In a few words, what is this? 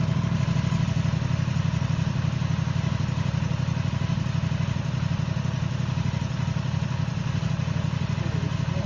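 motorcycle engine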